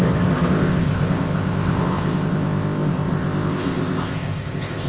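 A motor vehicle's engine running steadily, easing slightly about four and a half seconds in.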